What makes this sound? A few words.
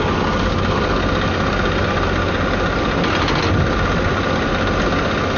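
diesel engine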